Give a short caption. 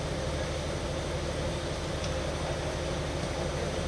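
A steady low hum with an even background hiss, unchanging throughout.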